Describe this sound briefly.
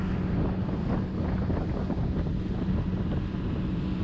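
A motorboat's engine running under way, a steady drone over loud rushing wind and water, which cuts off suddenly; quieter wind and water sounds follow.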